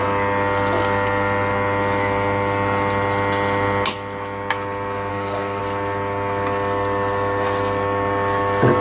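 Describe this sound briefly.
Electric water pump motor humming steadily, a stack of even tones on the mains hum.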